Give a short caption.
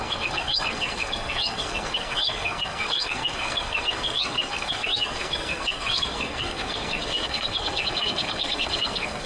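Many songbirds chirping without a break, dense short chirps throughout.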